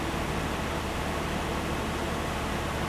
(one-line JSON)
{"title": "Vytauto pr., Kaunas, Lithuania - Large noisy device", "date": "2021-05-06 09:08:00", "description": "A close-up recording of some kind of large air pump (or maybe generator, or other kind) device. Recorded with ZOOM H5.", "latitude": "54.89", "longitude": "23.93", "altitude": "30", "timezone": "Europe/Vilnius"}